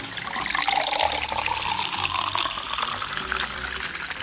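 Water poured from a plastic bottle into a tall, narrow clear plastic tube, splashing steadily, the pitch of the filling rising as the tube fills.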